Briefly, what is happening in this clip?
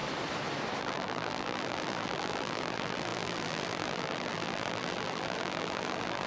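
Steady wind rush over the microphone of a camera riding on a moving motorcycle, with the motorcycle's engine humming faintly underneath and shifting pitch now and then.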